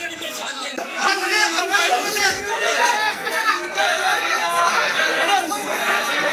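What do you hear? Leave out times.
A crowd of men's voices talking over one another in a heated argument, with no single speaker clear.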